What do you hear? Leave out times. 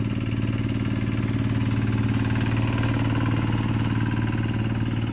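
Single-cylinder diesel engine of a two-wheel hand tractor running steadily under load as it puddles and smooths a flooded rice paddy.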